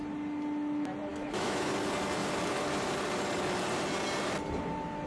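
Hydraulic forging press and manipulator at work: a steady machine hum with two held tones, broken from about one and a half seconds in by a loud hissing rush of noise that lasts about three seconds before the hum returns.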